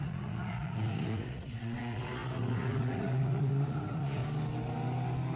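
Engines of several banger racing cars running together as they lap the track: a steady drone of overlapping engine notes that dips briefly about one and a half seconds in.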